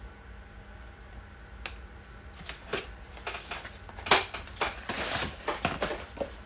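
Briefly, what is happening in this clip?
Papers rustling and small craft tools being picked up and set down on a cutting mat.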